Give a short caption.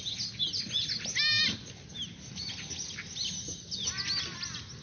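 Korean black goats bleating a few times, with songbirds chirping steadily throughout.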